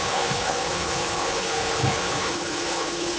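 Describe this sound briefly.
Autel EVO II Dual 640T V3 quadcopter's propellers humming in flight, a steady multi-toned drone whose pitch wavers slightly.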